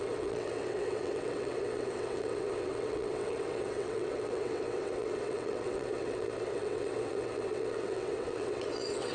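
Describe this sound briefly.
Industrial five-thread overlock machine sewing a ribbed hem onto a sweatshirt in short bursts of stitching.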